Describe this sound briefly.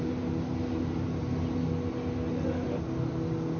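Machinery in a PVC pipe factory running steadily: an even mechanical drone with several constant low hums over a noisy din.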